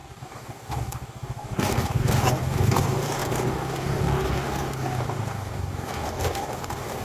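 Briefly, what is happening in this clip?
Small motorcycle engine running as it rides along.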